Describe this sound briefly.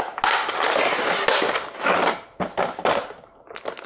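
Packaging being handled as a boxed model train caboose is unpacked: irregular crinkling and rustling that stops and starts, with a few sharp clicks.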